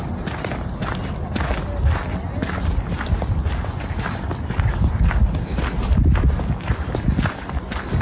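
Footsteps on a dirt trail, a steady run of steps, over a low wind rumble on the phone's microphone that swells about five and a half seconds in.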